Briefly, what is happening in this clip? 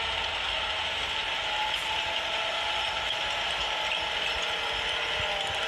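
Small electric drive motor and plastic gearbox of a remote-controlled toy tractor whining steadily as it drives across sand, its pitch wavering slightly, with a few light clicks.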